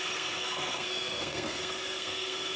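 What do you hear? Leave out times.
A few knocks.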